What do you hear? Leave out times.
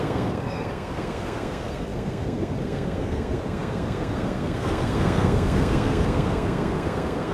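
Sea waves surging and breaking on a shore, with wind.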